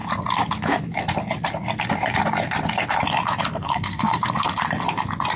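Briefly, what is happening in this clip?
A bulldog-type dog eating soft chicken and rice from a bowl: wet chewing, licking and lip-smacking with many sharp clicks, going on without a break.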